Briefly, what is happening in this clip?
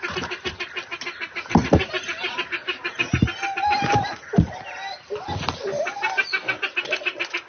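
Chickens clucking now and then over a steady, rapidly pulsing background, with three sharp knocks spread through.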